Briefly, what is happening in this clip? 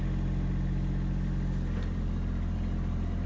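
Kubota B2601 compact tractor's three-cylinder diesel engine running steadily as the tractor drives its grapple into a pile of cut brush.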